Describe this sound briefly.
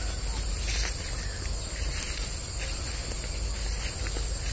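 Sugarcane leaves rustling and brushing against the phone as it moves through the cane, over a steady high-pitched drone.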